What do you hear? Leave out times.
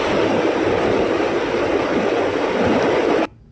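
Steady rushing of a swollen, muddy flood river.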